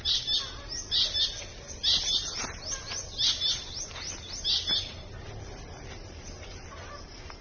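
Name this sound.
bird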